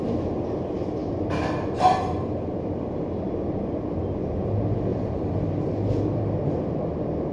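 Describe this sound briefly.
Steady low rumbling background noise.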